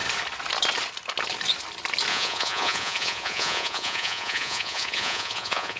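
Dried, chopped medicinal herbs (milkwood bark pieces and woody herb stems) being stirred and tossed together, a steady dry rattling and crackling of many hard pieces that stops near the end.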